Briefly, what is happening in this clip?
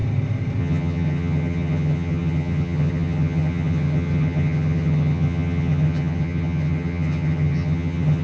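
Claas Axion 850 tractor's diesel engine running steadily under load as it pulls a mounted Kuhn Varimaster reversible plough through the soil. The result is an even, unbroken low drone.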